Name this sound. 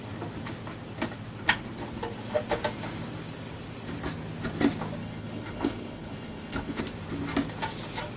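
model parts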